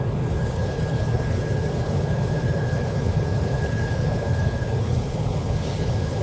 langenfeld, industriestrasse, stahl schmees
industrie - aufnahme in fabrik für stahlerzeugung, schmees - hier generelle atmo
soundmap nrw/ sound in public spaces - in & outdoor nearfield recordings